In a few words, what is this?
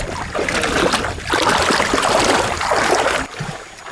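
water splashing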